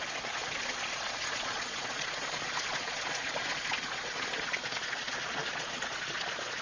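Water pouring steadily from a fountain's cast-iron spout and splashing into a stone trough.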